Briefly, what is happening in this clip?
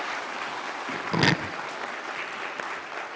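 Audience applauding, the clapping slowly dying away.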